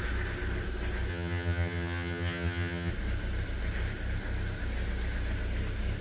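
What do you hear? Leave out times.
2005 Ford Mondeo 2.0 TDCi four-cylinder diesel idling steadily just after a cold start on newly fitted glow plugs, heard from inside the cabin; it starts and runs, the sign that the glow plug repair has worked.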